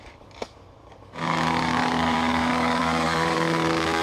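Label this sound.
motorcycle engine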